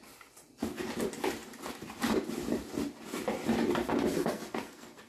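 Packaging being handled by hand while a vacuum accessory is unwrapped: irregular rustling and crinkling, with a couple of sharper knocks near the end.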